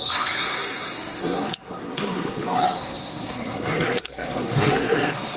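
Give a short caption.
Live basketball game sound in a gym: a ball bouncing, sneakers squeaking on the hardwood floor in short high chirps, and players' voices calling out, all echoing in the large hall. The sound breaks off abruptly a few times where the footage is cut.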